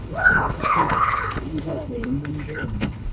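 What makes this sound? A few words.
car engine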